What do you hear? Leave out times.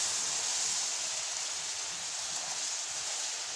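Hot caramelized sugar sizzling and bubbling in a frying pan as milk is poured in slowly and stirred.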